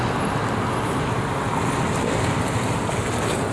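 Steady road traffic noise: an even rumble of vehicles moving on the road.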